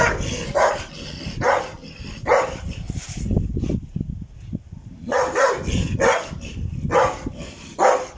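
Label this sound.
dog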